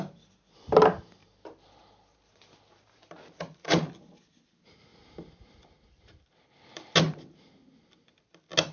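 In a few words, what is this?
chisel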